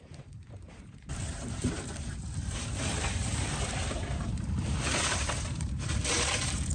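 Campfire of dry dead wood and brush burning, with scattered crackles over a rushing noise that comes in about a second in and slowly builds as the flames grow.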